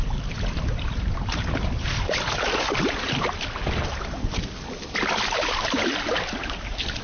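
Wind buffeting the microphone over a steady low rumble, with water splashing and sloshing against the boat's hull as a hooked pink snapper thrashes at the surface and is lifted out. The splashing comes in two louder spells, about two and a half seconds in and again about five seconds in.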